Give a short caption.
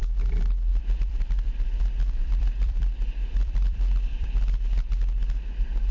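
Car driving at street speed, heard from a camera mounted on its hood: a loud, steady low rumble of the vehicle and its tyres on the road.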